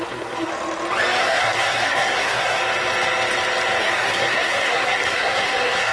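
KitchenAid stand mixer running with its flat beater turning through chopped onion and egg in a stainless steel bowl. The motor whine steps up in pitch and gets louder about a second in as the mixer speeds up, then holds steady.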